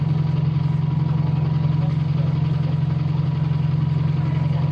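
Sightseeing boat's engine running steadily, heard on board: a loud, unbroken low drone with a fast fine throb, and a faint steady whine above it.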